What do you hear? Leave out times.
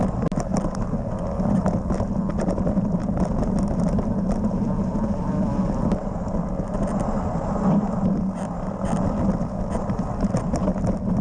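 Mountain bike ridden fast down a dirt forest singletrack, heard from a camera on the rider: steady wind rush on the microphone with tyre noise on dirt and the bike rattling over bumps.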